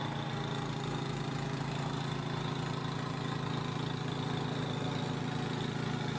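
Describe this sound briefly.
Two-stage snowblower's engine running steadily at working speed while the machine throws snow out of its chute.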